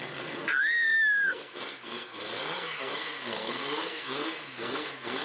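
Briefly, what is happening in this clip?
Yamaha TZ two-stroke racing engine just caught on a push start, on its first run after a long restoration.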